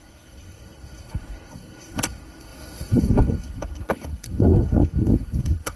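Handling noise from taking apart an iPhone: light clicks and taps of small tools and metal parts, with dull knocks. Two sharp clicks stand out, one about two seconds in and one near the end.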